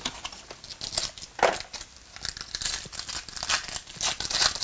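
Foil trading-card pack wrapper being torn open and crinkled by hand: a series of short, irregular crackling tears, the loudest about one and a half seconds in.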